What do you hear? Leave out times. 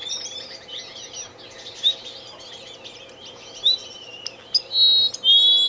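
Senegal firefinch (red-billed firefinch) calling: repeated short, high chirps and descending whistled notes in bursts.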